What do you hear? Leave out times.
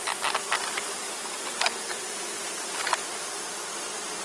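Honey bees of an opened hive buzzing: a steady, dense hum of many wings.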